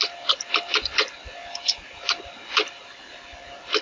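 Computer keyboard keys clicking as a terminal command is typed: about eight keystrokes in an uneven rhythm, with a short pause a little over a second in.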